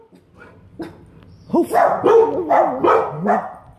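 Dogs barking behind a gate: a quick run of about five or six loud barks packed into two seconds, starting a little under two seconds in.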